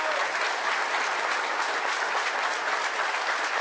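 A crowd applauding steadily, many hands clapping together.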